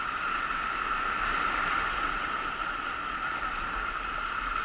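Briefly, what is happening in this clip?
Whitewater rapids rushing steadily around a kayak running down a rocky mountain river.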